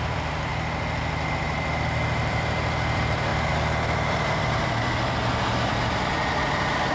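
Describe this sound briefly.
Diesel engine of a semi tractor pulling a loaded lowboy trailer, running steadily at low speed and growing gradually louder as it approaches. A faint steady high tone sits above the engine.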